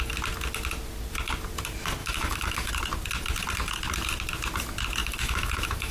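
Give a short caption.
Fast touch-typing on a custom mechanical keyboard with Novelkeys Cream linear switches lubed with PTFE powder, blank POM keycaps and a layered POM case.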